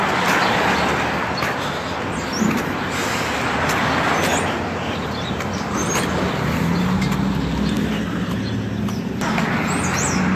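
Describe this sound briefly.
Engine of a shuttle bus idling at the curb close by, a steady low hum, with street traffic running past.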